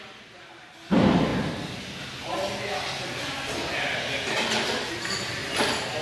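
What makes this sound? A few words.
barbell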